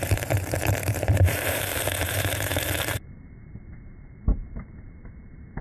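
Lumps of quicklime from burnt seashells being slaked with water: a loud hiss and sizzle with crackling as they throw off steam. About three seconds in the sound cuts off abruptly to a much quieter, muffled stretch with a few sharp pops, one louder than the rest.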